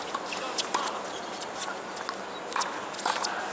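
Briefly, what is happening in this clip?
Tennis rally on a hard court.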